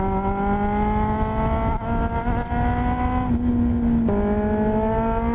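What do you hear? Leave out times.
Kawasaki Z800 inline-four motorcycle engine heard on board at speed.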